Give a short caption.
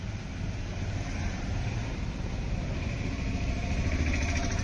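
A motor vehicle engine running, its low, rapid firing pulse growing steadily louder as it draws nearer.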